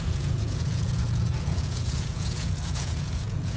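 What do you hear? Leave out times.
A small brush scrubbing black dye into wet goat hair in repeated strokes: a soft, irregular wet rustling over a steady low hum.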